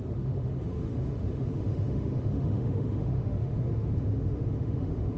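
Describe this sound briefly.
Water jets spraying and sheeting over a car in an automated tunnel car wash, heard from inside the cabin as a steady heavy rush with a low rumble.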